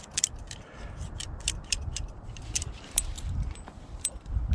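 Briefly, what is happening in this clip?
Metal climbing carabiners and quickdraws clinking against each other and the anchor bolts as the gear is handled, many sharp clicks scattered through, with intermittent low rumbles of handling on the microphone.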